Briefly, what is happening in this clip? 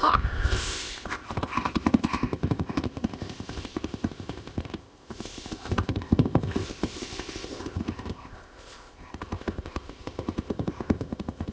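A baby's breathing, small grunts and short vocal sounds during tummy time, mixed with rubbing and scraping against the foam mat close to the microphone.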